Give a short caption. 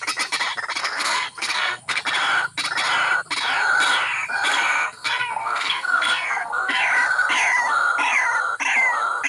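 Rail-type waterbird calling.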